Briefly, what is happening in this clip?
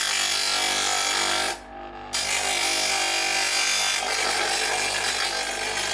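Bench grinder running.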